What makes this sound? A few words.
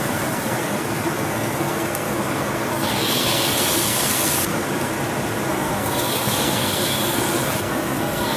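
deep frying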